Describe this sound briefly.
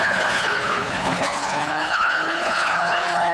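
Race-prepared BMW E30 touring car running hard at full throttle past the camera.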